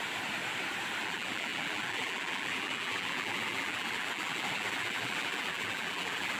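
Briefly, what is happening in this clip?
Waterfall: water pouring steadily over stepped rock ledges, a loud even rush of white water.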